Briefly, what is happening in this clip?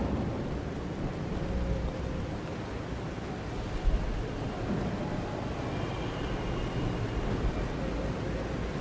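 Steady hiss of background noise on an open microphone.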